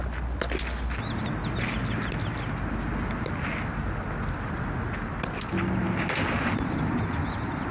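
A softball being struck and fielded: about six sharp cracks spread unevenly over several seconds, above a steady outdoor background noise.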